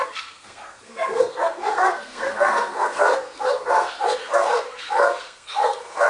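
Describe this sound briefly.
Dogs barking in quick runs of short barks.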